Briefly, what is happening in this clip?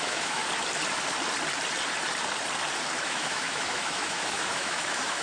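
Small rocky mountain stream running over little cascades, a steady rush of water.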